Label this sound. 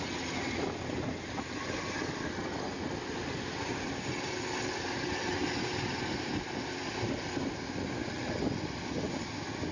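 combine harvester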